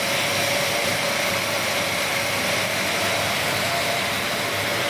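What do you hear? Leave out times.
Maize puff snack production line machinery running: a loud, steady mechanical drone with a constant whine.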